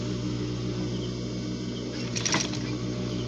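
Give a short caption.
Industrial sewing machine with its motor humming steadily. It stitches in a few short runs while the fabric and zipper are fed under the presser foot.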